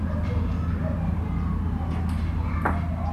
Bd Robert Barrier, Aix-les-Bains, France - Salle de jeux
Sentier près du Sierroz et du CNVA les enfants jouent au ping pong.
France métropolitaine, France, 25 August 2022